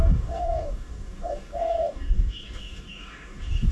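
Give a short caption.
A dove cooing.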